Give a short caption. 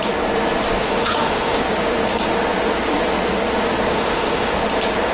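Scattered computer mouse clicks and a few keyboard key taps, about ten in all.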